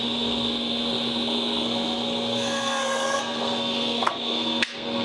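Shopsmith Mark 7 table saw just reaching a steady 3400 rpm, with a dust collector hissing behind it. About two and a half seconds in, the blade cuts through a small piece of wood, and two sharp knocks follow near the end.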